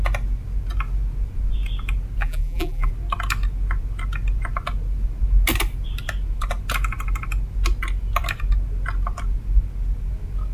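Typing on a computer keyboard: faint, irregular key clicks, with a quick run of keystrokes now and then, over a steady low hum.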